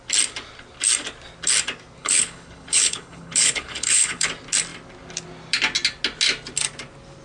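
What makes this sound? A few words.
ratchet wrench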